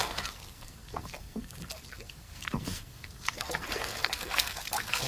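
Hooked trout splashing at the water's surface: a run of short, irregular splashes, with one sharper, louder hit at the very end.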